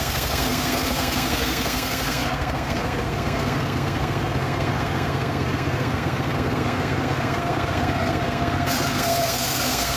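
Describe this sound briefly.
Portable circular sawmill running steadily, its engine-driven blade ripping a weru log lengthwise.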